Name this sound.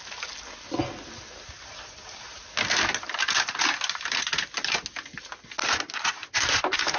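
paper rustling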